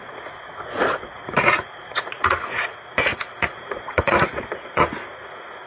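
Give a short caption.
Eating sounds of two people eating squid adobo with their hands: a run of sharp, irregular wet smacks and clicks from chewing and lip smacking.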